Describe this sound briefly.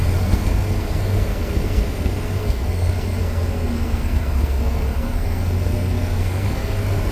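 Diesel engine of a rock truck running steadily, heard from inside the cab as a deep, unbroken drone.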